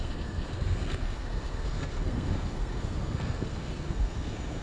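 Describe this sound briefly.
Steady low rumble of wind on the microphone high up an aerial ladder, with a few sharp knocks and clinks as boots and gear strike the metal rungs during the climb.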